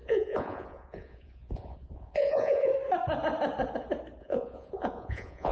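A woman laughing hard in short, pulsing bursts, loudest about two to three and a half seconds in. She is laughing to the point of tears.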